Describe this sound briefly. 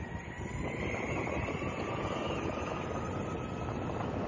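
Electric skateboard's Boundmotor hub motors whining as the board rides.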